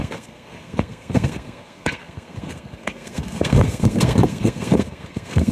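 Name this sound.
knocking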